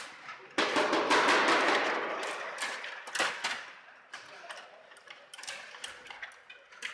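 Stiga Play Off table hockey game in play: quick hard plastic clacks and knocks of the rods, player figures and puck against the board. About half a second in comes a sudden loud, noisy rattle that fades over about two seconds.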